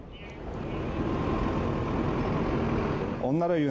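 Steady outdoor vehicle noise, a rumbling hiss with no clear tone, building up over the first second. A voice begins speaking near the end.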